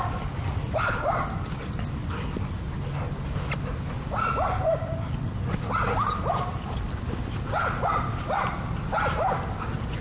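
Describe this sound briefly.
A dog whining and giving short yips, over and over at uneven intervals, excited during a game of fetch.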